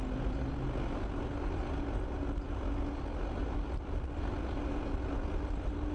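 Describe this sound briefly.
Car road noise heard from inside the car: a steady drone of tyres and engine at cruising speed.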